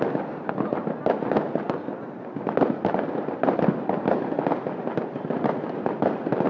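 Aerial fireworks going off: a rapid, irregular string of bangs and crackling pops, several a second, over a continuous din.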